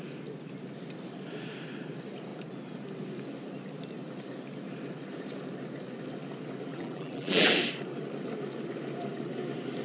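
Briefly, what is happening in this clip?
Steady low wind and water noise around a small fishing boat.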